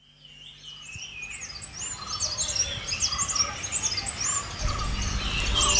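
Birds chirping and singing, fading in from silence: many quick, repeated high chirps that grow louder. A low rumble swells in about four and a half seconds in.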